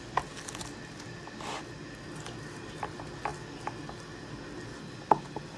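Knife slicing through a rack of barbecued spare ribs on a wooden cutting board: faint soft cutting with scattered light clicks and taps, the sharpest a little over four and a half seconds in.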